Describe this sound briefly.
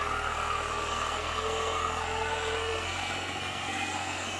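Fiat 480 tractor's three-cylinder diesel engine running steadily under load while pulling a cultivator through the soil.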